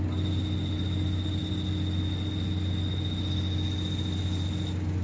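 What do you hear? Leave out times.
Car engine idling with a steady high-pitched whistle over its hum.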